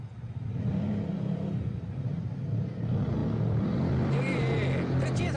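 Motorcycle engine noise rising from the street to a middle floor of a high-rise apartment block, a steady, loud drone that cuts in suddenly and echoes off the tall buildings. It is a noise the machine does not make when new.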